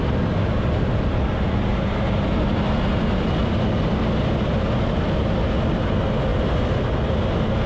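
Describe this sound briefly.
Motorcycle cruising at a steady speed, its engine holding an even note under heavy wind rush over the microphone.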